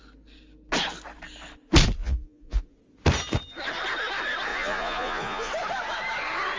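Several sharp knocks or whacks in the first half, the loudest about two seconds in. From about four seconds in, a studio audience laughs and claps steadily, with a man laughing loudly.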